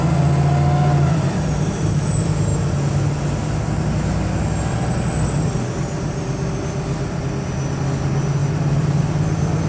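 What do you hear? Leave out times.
VDL SB200 Wright Pulsar single-deck bus running, heard from inside the saloon.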